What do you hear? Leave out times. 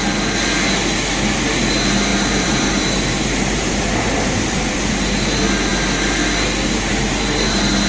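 CNC vertical milling machine tapping threaded holes.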